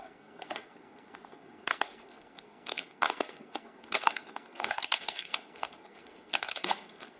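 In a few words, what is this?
plastic wrap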